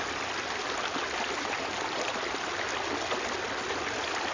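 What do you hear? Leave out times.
Shallow rocky stream flowing over stones and small cascades, a steady, unbroken sound of running water.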